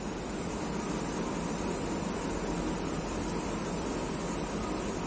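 Steady background noise: an even rumble and hiss with no distinct events.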